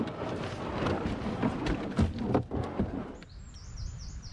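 Wind rumbling on the microphone with water splashing as the canoe is paddled. About three and a half seconds in this gives way to a bird singing a quick run of high, falling chirps.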